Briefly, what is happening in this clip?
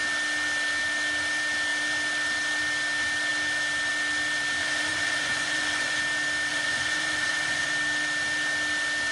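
CIMTECH 1325R CNC wood router's spindle running with a steady high whine as its cutter carves a log turning on the rotary axis.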